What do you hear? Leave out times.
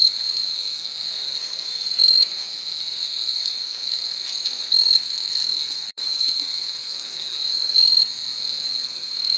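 Crickets chirping in a steady high trill.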